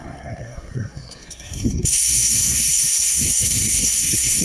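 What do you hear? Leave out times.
Race Face Vault rear hub (120 points of engagement, XD freehub) freewheeling, its pawl ratchet giving a high-pitched buzz.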